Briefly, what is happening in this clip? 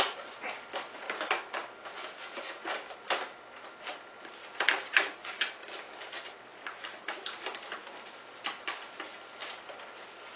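Paper cover sleeve rustling and a plastic disc case clicking and rattling as they are handled, the cover slid out, turned over and slid back in: a string of irregular sharp clicks and crinkles.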